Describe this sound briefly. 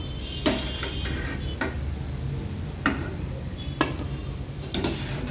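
Perforated metal skimmer clinking against an aluminium kadhai and a plate as fried vadas are lifted out of hot oil. About seven sharp, irregularly spaced clinks sound over a low steady hum.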